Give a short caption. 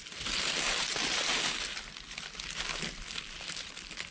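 Dry fallen leaves crackling and rustling close up as a hand works through the leaf litter to pick orange-cap boletes.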